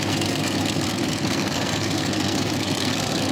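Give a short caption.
Sand drag race car engine idling loudly and steadily, with no revving.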